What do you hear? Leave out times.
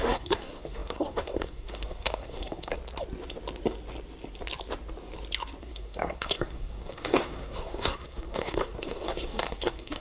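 A person chewing and biting into a Subway meatball sub, close to the microphone: a steady run of small mouth clicks and soft crunches of the bread.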